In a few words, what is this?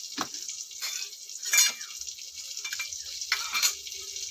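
water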